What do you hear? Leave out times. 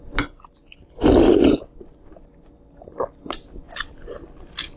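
Close-up eating sounds of a person crunching and chewing Fruity Pebbles cereal in milk: many small crisp crunches.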